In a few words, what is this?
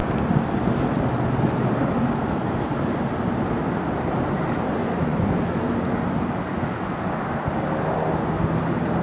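wind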